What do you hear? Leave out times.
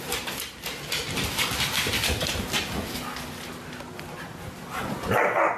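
Siberian huskies and a husky/German shepherd mix playing.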